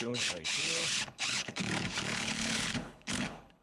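DeWalt cordless driver driving screws into rough-sawn wooden boards: a long run of about two seconds from about a second in, then one short burst near the end. A brief hum of voice comes just before it.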